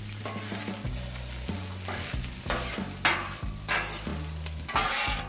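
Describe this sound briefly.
Two metal spatulas scraping and clacking on a Blackstone griddle's steel flat top, tossing diced potatoes, bacon and chorizo together in irregular strokes, over the steady sizzle of the food frying in grease.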